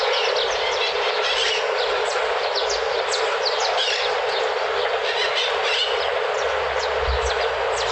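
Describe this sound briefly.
Outdoor ambience: a steady rush of noise with many short, high bird chirps scattered through it.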